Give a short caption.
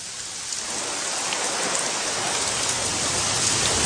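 Heavy rain fading in from quiet and building steadily into a loud downpour.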